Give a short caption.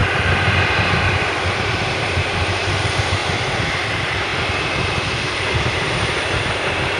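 Steady noise from a Boeing 737-700 jet airliner during pushback: a continuous low rumble with a hazy whine over it.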